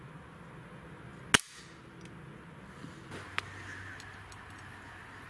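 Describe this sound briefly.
A Weihrauch HW45 spring-piston air pistol is fired.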